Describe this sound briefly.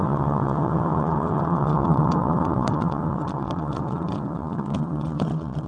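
Ford Mondeo Mk3 heard from inside the cabin while driving.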